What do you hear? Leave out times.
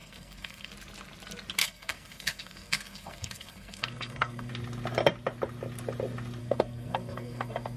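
Home cooking sounds.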